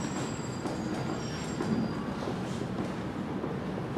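Dry-erase marker squeaking on a whiteboard as it writes, thin high squeals that die away about two seconds in, over a steady hiss.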